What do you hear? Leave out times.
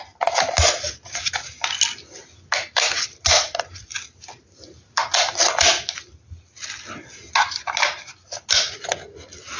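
Plastic clicks and rattles of shells being pressed into a toy Lee-Enfield No.1 Mk III rifle's plastic magazine.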